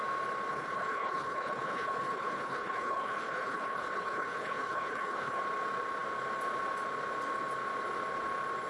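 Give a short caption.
Metal lathe turning the outside diameter of a disc glued to the chuck face, taking a light cut. It runs steadily, with one strong, steady high-pitched whine over the noise of the machine.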